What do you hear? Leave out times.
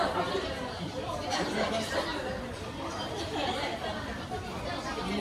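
Indistinct background chatter of people talking in a café, with no clear words.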